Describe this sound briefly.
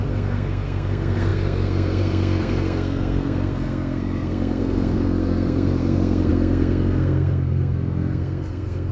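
BMW S1000R's inline-four engine running steadily at idle.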